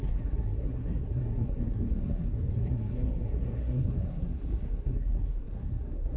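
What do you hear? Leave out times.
Haval Jolion crossover driving uphill, heard from inside the cabin: a steady low drone of engine and tyre noise with a faint steady tone above it.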